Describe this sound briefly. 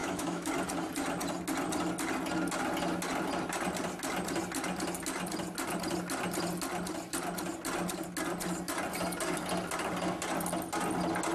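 Automatic packing-clip-making machine running steadily, a fast, even clatter of clicks over a steady motor hum.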